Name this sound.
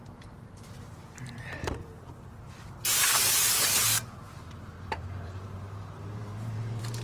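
aerosol spray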